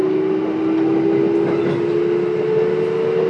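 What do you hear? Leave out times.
Onboard running sound of a Kintetsu 1031 series electric train with a Hitachi GTO-VVVF inverter: the traction motor whine rises steadily in pitch as the train accelerates, over wheel and rail noise.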